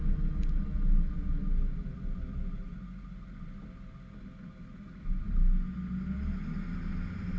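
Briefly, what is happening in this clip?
Ford F-550 plow truck's engine running and pulling under load, a heavy low rumble that rises and falls.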